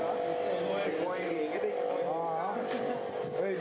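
A motor vehicle's engine running steadily, with voices talking over it.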